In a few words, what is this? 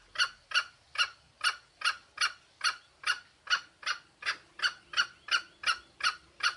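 junglefowl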